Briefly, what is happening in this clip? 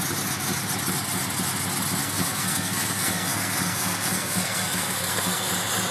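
1968 Plymouth Road Runner's V8 idling steadily.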